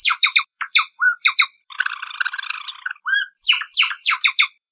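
Java sparrow calling: a quick series of sharp, downward-sliding chips, a dense burst of rapid twittering about two seconds in, then another run of sharp chips that stops shortly before the end.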